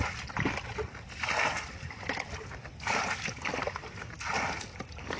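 A plastic bucket scooping and tossing muddy water from a shallow pool, bailing it out. Each scoop and throw is a swish and splash, repeating about every second and a half.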